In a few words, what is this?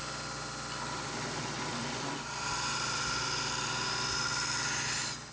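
belt grinder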